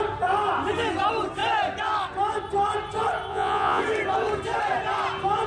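A crowd of many people shouting at once, their voices overlapping without a break.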